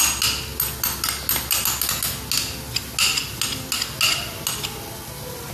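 Metal spoon clinking and scraping against a small glass bowl as mayonnaise is scraped out of it into a glass mixing bowl, about three sharp clinks a second, stopping a little before the end.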